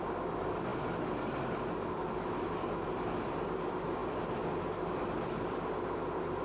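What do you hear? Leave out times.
Bulldozer's diesel engine running steadily as it hauls a log on a steel cable, with no change in speed.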